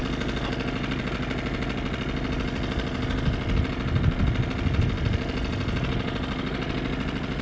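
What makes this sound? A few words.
outboard motor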